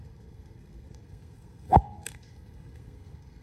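Hydrogen gas from magnesium reacting with sulfuric acid igniting at the mouth of a glass graduated cylinder: a single sharp pop about halfway through, with a brief ring from the tube.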